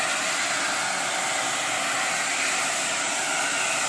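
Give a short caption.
High-pressure CNG escaping from a ruptured gas pipeline, a loud steady hiss that does not let up.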